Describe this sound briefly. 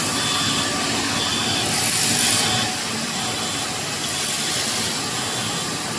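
Xinhuida XHD-65/90/65 three-layer cast stretch film line running: a steady machine hum and whir.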